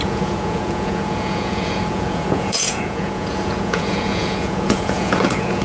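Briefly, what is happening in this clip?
Kitchen utensil scraping and tapping as mayonnaise is spread on bread.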